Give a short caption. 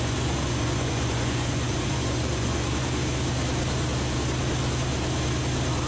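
Motorboat engine running steadily at speed, a constant low drone under an even rushing noise.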